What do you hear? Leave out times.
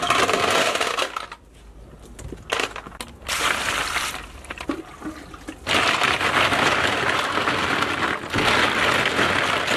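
Snails being washed by hand in a steel basin of water: shells clattering against each other and the bowl, with water splashing, in uneven bursts.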